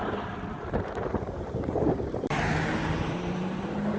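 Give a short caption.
Performance cars accelerating past one after another, including a Mercedes-AMG C63 coupé's twin-turbo V8. Each deep exhaust note climbs in pitch as the car pulls away. There are abrupt breaks between passes.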